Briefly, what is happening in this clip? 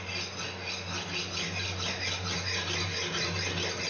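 Steel katana blade being sharpened on a whetstone, scraping across the stone in repeated back-and-forth strokes.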